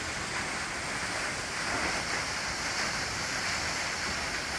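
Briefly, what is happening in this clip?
Waterfall pouring over a rocky cliff edge: a steady rush of falling water.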